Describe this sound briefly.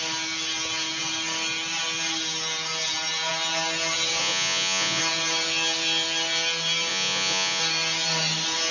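A power tool running loud and steady with a buzzing whine held on one pitch, over a hiss.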